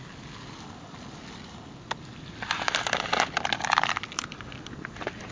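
A plastic food packet crinkling and rustling as it is handled, in a dense burst of crackles about halfway through, over a steady low background hiss.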